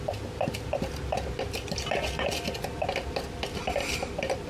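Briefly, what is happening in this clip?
Plastic food processor bowl knocked and tapped against a stainless steel mixing bowl to shake chopped green onions loose.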